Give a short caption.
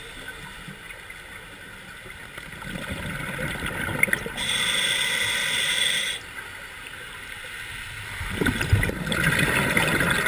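A scuba diver breathing through a regulator underwater: a hissing breath drawn in and a bubbling, gurgling breath out.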